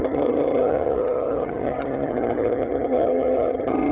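Kawasaki KX80's small two-stroke single-cylinder engine running under way, its pitch rising and falling with the throttle.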